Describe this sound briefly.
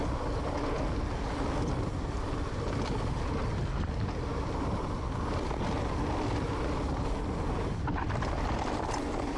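Rushing wind on the microphone and rattling of a fast ride down a rough trail, with a steady hum and scattered knocks and clatters.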